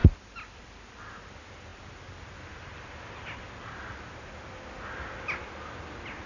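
Crows cawing now and then, a few short falling calls spaced a second or more apart, over a steady hiss. A low double thump right at the start.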